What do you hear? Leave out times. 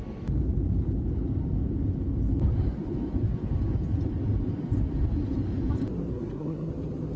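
Airliner cabin noise.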